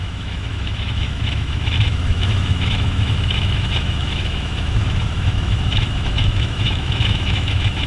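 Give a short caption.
Motorcycle engine running at road speed, heard from the rider's seat with wind noise over the microphone.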